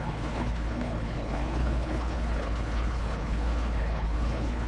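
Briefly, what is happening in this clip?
Ursus 914 tractor's diesel engine running steadily under heavy load, heard inside the cab, as it pulls a disc harrow through heavy fallow ground.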